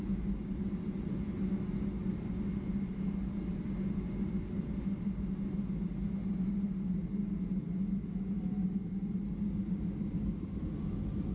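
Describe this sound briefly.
Cabin noise of a Boeing 757-200 taxiing, heard from a window seat aft of the wing: a steady low drone from the jet engines at taxi power, unchanging throughout.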